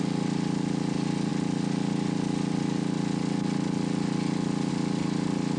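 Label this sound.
engine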